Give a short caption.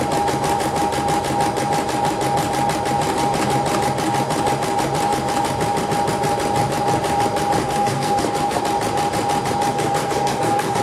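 CNY E960 embroidery machine stitching out a design.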